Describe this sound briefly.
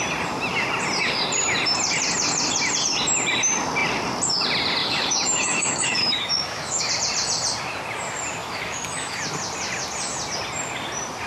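Several songbirds singing, with quick rattling trills and chirps, over a steady background rush.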